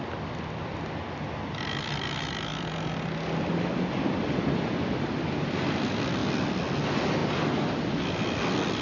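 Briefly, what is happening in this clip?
Steady rushing noise of shoreline surf and wind buffeting the microphone, with faint steady tones under it.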